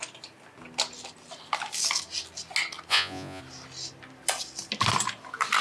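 Handling noise from a Voigtländer Vito CL camera being taken out of its leather ever-ready case: rustling and scraping with irregular sharp clicks of metal fittings, loudest in a cluster near the end.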